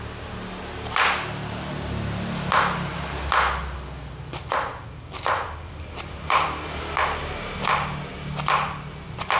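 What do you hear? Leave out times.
Kitchen knife slicing bitter melon on a cutting board.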